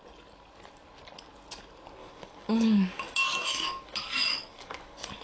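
Metal spoons clinking and scraping against a ceramic soup bowl: a run of ringing clinks about three seconds in, after a quiet start, with a short voiced sound just before them.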